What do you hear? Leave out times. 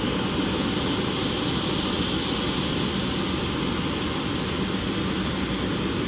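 An Airbus A330-243F freighter's Rolls-Royce Trent 700 jet engines running at taxi idle.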